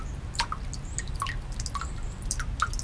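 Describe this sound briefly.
Water dripping and trickling into the stone basin of a Shinto shrine's temizuya (purification fountain): a dense, irregular patter of small plinks and splashes over a steady low rumble.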